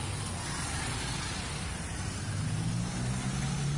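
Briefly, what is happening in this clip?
Street traffic passing close: a motor vehicle's engine grows louder and rises slightly in pitch as it goes by.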